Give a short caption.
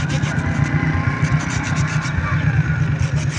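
Sandpaper wrapped on a rod being twisted back and forth inside the hole of a sewing machine's presser foot lifter: a quick run of rubbing, scraping strokes that sand the hole out so the lifter will turn freely on its pin. A low steady hum sits beneath.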